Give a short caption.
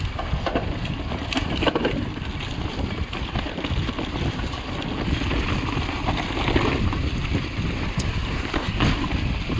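Mountain bike being ridden over a wet, muddy trail: steady wind buffeting on the camera's microphone with the low rush of tyres through mud and wet leaves, and frequent small rattles and knocks from the bike over bumps.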